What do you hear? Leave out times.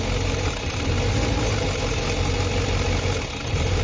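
2003 Chevrolet Suburban's Vortec V8 idling steadily.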